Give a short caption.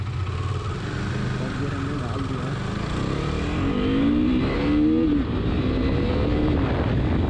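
KTM RC 390's single-cylinder engine pulling away and accelerating up through the gears, its revs rising and dropping back at each shift. Wind rush grows as the speed builds.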